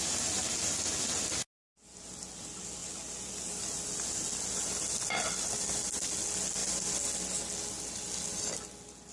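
Egg omelet with bitter melon and SPAM sizzling steadily in a frying pan. The sizzle cuts out abruptly just before one and a half seconds in, then builds back up, with one sharp clink about four and a half seconds in and a few lighter ticks after it as the omelet is slid out onto a plate. It fades away near the end.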